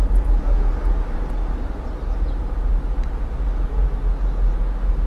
all the mornings of the ... - feb 22 2013 fri
Maribor, Slovenia, 22 February 2013, 07:30